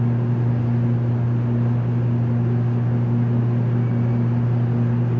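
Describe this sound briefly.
Steady low hum of a ventilation fan running, a constant pitched drone with a noisy hiss over it.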